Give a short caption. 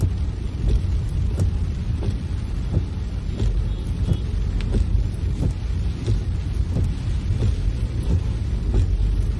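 Heavy rain hitting a moving car's windshield and roof, heard from inside the cabin as a steady hiss full of small drop hits over the car's low road rumble.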